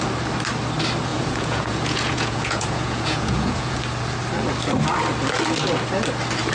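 Light handling noises: a paper plate lifted and a plastic jerky packet rustling and crinkling, with scattered small clicks. A low steady hum runs underneath, and faint murmured voices come in briefly around the middle and near the end.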